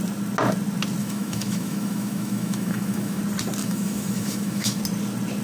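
Small handling sounds of nail-stamping tools and a glass polish bottle on a table: one sharp click about half a second in, then two fainter ticks later, over a steady low hum.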